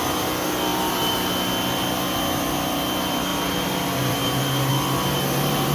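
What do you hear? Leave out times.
Electric pressure washer running steadily, its motor-driven pump droning under the hiss of the water jet sprayed onto a car's body.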